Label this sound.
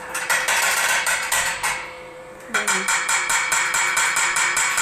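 hammer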